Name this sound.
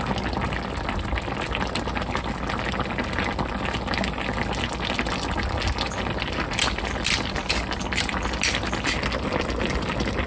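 boiling stew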